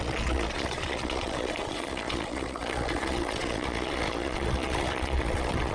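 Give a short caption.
Bicycle rolling along a gravel and dirt trail: tyres crunching over small stones, with the bike rattling and wind rumbling on the handlebar-mounted microphone.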